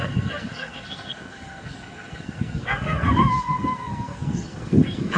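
A dog howling: one long, wavering cry about two and a half seconds in, and another cry starting near the end.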